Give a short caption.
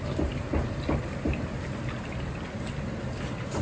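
Starch-coated chicken pieces deep-frying in a large wok of hot oil.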